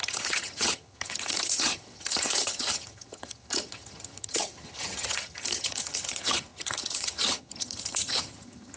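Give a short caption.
Thick glossy slime being squeezed and pressed by hand: sticky, crackling squelches with sharp pops as air pockets burst.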